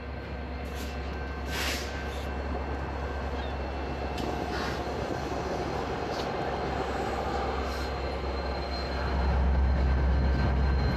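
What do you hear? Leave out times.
An exo commuter train passing at close range.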